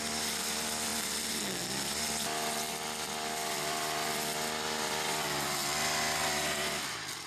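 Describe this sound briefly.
Poulan Pro PP428S string trimmer's two-stroke engine revving up from idle and running at high throttle as its line cuts dry grass and weeds.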